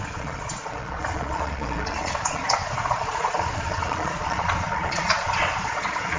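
Cabbage and gram-flour fritters frying in hot oil in a kadhai: a faint, steady sizzle with small crackles, growing a little louder after about a second and a half.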